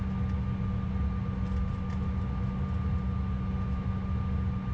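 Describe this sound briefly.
Cabin noise of a CRJ900 regional jet taxiing: its rear-mounted GE CF34 turbofans running at low power with a steady whine over a dense low rumble.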